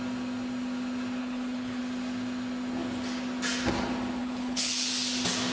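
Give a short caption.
CODI-6004 automatic oil filling machine running while it fills a row of plastic jugs.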